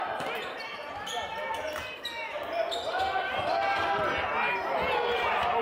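Basketball bouncing on a hardwood court during play, amid a mix of crowd and player voices in a gym.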